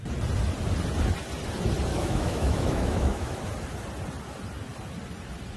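Rough sea surf breaking and washing up a sandy beach: a steady rush of foaming water with a deep low rumble, swelling to its loudest about two to three seconds in and then easing.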